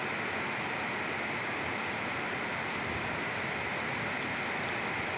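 Heavy rain pouring down in a loud, steady hiss with no letup.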